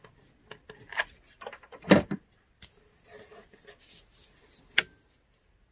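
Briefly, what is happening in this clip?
Light handling sounds of fabric being pressed and folded over a cardboard base: soft rustles and scattered small clicks and taps.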